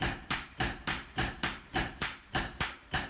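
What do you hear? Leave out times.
Hammers striking a red-hot gyuto knife blade on a steel post anvil during hand forging.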